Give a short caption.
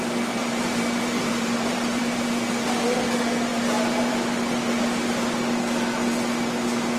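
Steady mechanical hum of an indoor pool hall's machinery: two low steady tones and a higher thin tone over an even wash of noise, unchanging throughout.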